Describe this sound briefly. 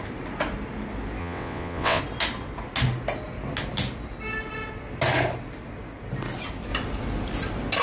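Aluminium pressure cooker being handled on a gas stove burner, its lid and long handles worked into place.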